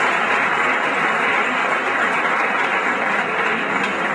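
Large audience applauding steadily, many hands clapping at once, easing off slightly near the end.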